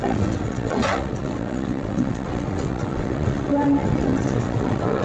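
Express passenger train running, a steady running noise with a few sharp knocks in the first second or so.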